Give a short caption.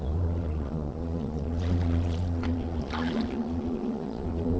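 Open-water ambience: a steady low rumble of wind and water around the kayak.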